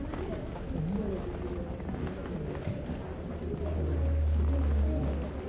Rijeka, Croatia, Night Of Museums - The Museum Night 2017 - Rijeka - Pomorski i povijesni muzej Hrv. prim.
Night Of Museums 2017